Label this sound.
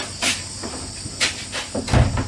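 insects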